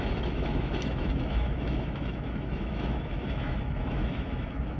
Vėžpievio g., Ringaudai, Lithuania - Street name sign in strong wind
4 contact microphone composite recording of a street sign. Strong wind is blowing against the metal plates, causing violent turbulent noises, with underlying resonant tone and noises from passing cars.